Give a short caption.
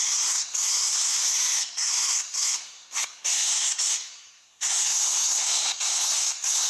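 Compressed-air spray gun with a screw-on bottle spraying a textured, fine-grit coating at about 4 bar: a loud hiss in repeated spurts, cut off for a moment each time the trigger is let go, with a few longer pauses.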